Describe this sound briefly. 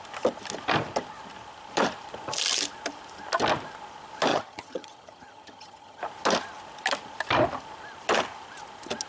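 Heavy chopping knife (cKc Voyager) chopping into a 2x4 board with light wrist-driven strokes.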